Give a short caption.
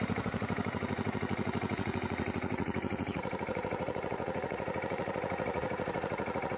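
Kamco power tiller's single-cylinder diesel engine running steadily under load as it works through a flooded paddy field.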